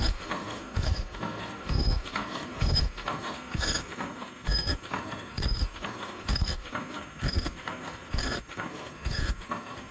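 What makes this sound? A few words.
mask machine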